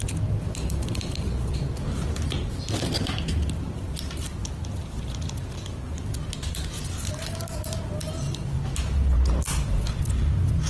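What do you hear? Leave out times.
Scattered light clicks and taps with low thumps of handling, as a small plastic hobby servo and laser-cut wooden kit parts are fitted together and a screwdriver drives a small screw to fix the servo to a wooden plate.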